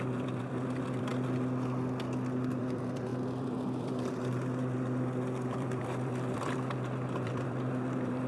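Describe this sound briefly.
Powersmart 80-volt cordless self-propelled mower running steadily with its twin blades mulching dry leaves: an even electric-motor and blade hum with scattered crackles and ticks as the leaves are pulverized.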